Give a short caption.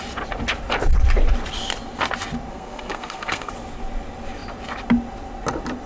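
Paper handled close to the microphone: sheets rustling and sliding.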